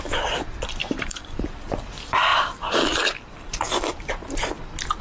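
Close-miked, wet, squelchy chewing and lip smacking of a soft, steaming-hot sheep brain dipped in chili sauce, in irregular bursts that are loudest a little past halfway.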